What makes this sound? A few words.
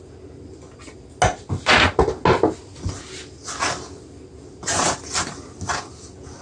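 dough mixing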